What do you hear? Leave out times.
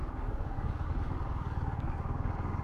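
Motorcycle riding at low speed, its engine and the ride making a steady low rumble.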